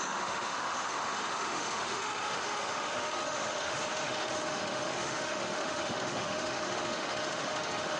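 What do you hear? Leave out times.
Stainless-steel herb crushing machine running steadily, grinding cut lemongrass to powder through a 2.5 mm sieve: a loud, continuous mechanical whir with a steady motor hum.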